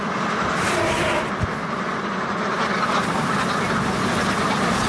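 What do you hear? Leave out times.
A large flock of domestic ducks moving together.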